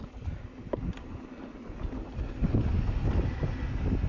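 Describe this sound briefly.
Wind rushing over the camera microphone while a full-suspension mountain bike (Ibis Mojo HD3) rolls fast down a dirt singletrack, its tyres crunching over the ground and its frame and chain rattling and knocking over bumps.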